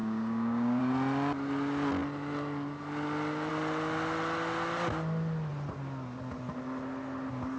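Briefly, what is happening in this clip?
BMW M3's twin-turbo straight-six engine under hard acceleration on track.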